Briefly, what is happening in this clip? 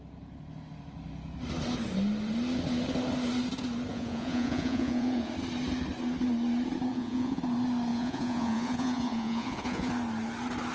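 Off-road 4x4 engines revving hard under load while the tyres spin and churn through deep mud.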